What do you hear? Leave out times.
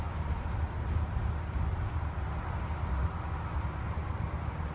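Steady cabin noise on the upper deck of a Wright StreetDeck double-decker bus cruising at motorway speed: a deep, even rumble of engine and tyres with road hiss over it and a faint high whine.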